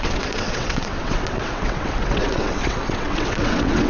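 Footsteps of a person walking on a wet hillside trail, with the rustle of a waterproof jacket and scattered small ticks.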